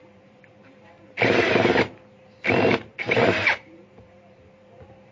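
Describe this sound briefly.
Cordless drill/driver running in four short bursts on screws in the plastic base of a backpack sprayer, its motor pitch rising as each burst starts.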